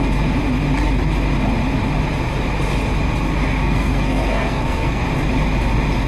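Stockholm metro train running with a steady low rumble and a wavering hum.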